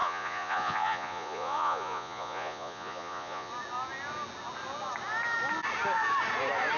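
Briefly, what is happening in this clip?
Voices calling and shouting across an outdoor soccer pitch during play, several at once and not clearly worded. They come in bursts with quieter lulls in between.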